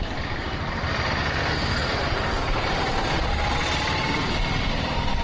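Road traffic passing close by, with motorcycle and auto-rickshaw engines over a steady low rumble.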